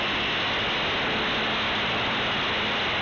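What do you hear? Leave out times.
Motor and propeller of a small radio-controlled airplane in flight, heard from a camera mounted on the plane: a loud, steady buzz with wind rush, its whine drifting slightly in pitch.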